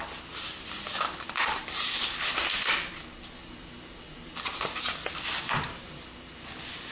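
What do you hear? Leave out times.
Paper pages of a paperback coloring book being turned and pressed flat on a table: short rustling swishes of paper in three clusters, with quieter pauses between.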